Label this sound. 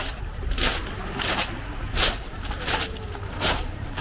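footsteps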